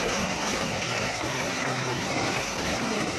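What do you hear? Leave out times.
Okra masala curry cooking in a pan, a steady low sizzle.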